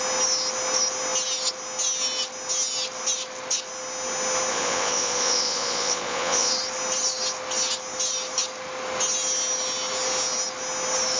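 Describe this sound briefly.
Nail e-file running just under 15,000 RPM with a bit grinding down a thick poly gel nail in short, irregular strokes: a high scratchy grinding over a steady motor hum, the bit cutting straight through the gel without stalling.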